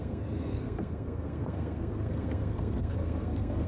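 Land Rover engine running steadily as the vehicle pushes through dense scrub, with branches and ferns scraping and slapping against the body and windscreen in scattered clicks and scratches.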